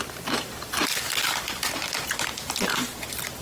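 A person chewing a mouthful of small crunchy cheese-flavoured Torcida corn snacks close to the microphone: a rapid string of sharp crunches over about three seconds.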